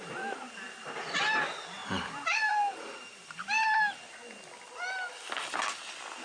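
Domestic cat meowing about five times, in short, high, arching calls about a second apart. Near the end a plastic snack bag gives a brief crinkle.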